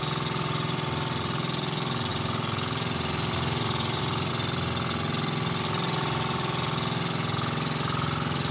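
Engine of a motorized outrigger fishing boat running steadily at speed, its loud firing note unchanging throughout.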